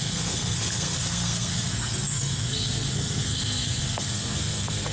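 Outdoor ambience: a steady low rumble and a steady thin high whine, with one short, high, falling squeak a little over two seconds in.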